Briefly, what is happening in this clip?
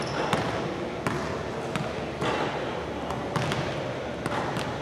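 Basketballs bouncing irregularly on a hardwood gym floor, with sharp thuds echoing in a large gymnasium over a steady background din.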